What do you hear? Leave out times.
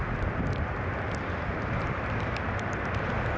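Twin-engine widebody jet airliner landing on a wet runway: steady engine rumble with tyre spray.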